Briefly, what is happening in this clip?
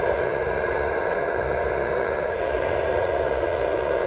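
Electric hydraulic pump of an RC Liebherr A918 wheeled excavator whining steadily under load as the arm and bucket work.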